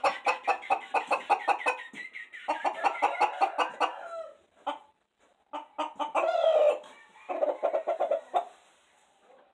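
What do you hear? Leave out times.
Rooster crowing repeatedly at close range.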